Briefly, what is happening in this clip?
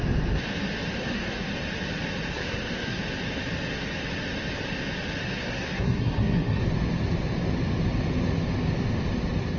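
Steady rumble and hiss of a moving vehicle, with no voices.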